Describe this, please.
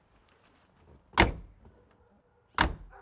Sound effects > Vehicles
Fiat 600 DOOR
car, door, engine, Fiat, old, vehicle, vintage